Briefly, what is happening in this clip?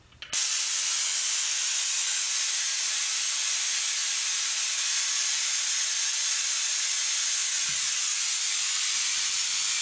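Spark gap of a Tesla hairpin circuit firing continuously.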